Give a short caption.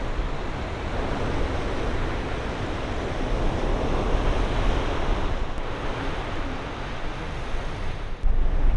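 Ocean surf breaking and washing, the rush swelling and easing several times, over the low rumble of wind buffeting the microphone.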